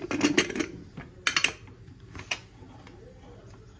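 Aluminium pressure cooker lid being fitted and locked shut: a quick clatter of metal clicks and knocks in the first second, then a sharp double click about one and a half seconds in and a single click about a second later.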